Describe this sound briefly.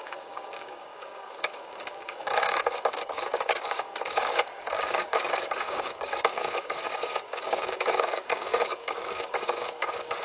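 Block plane shaving the edge of a small wooden piece down to a marked line, in quick repeated scraping strokes.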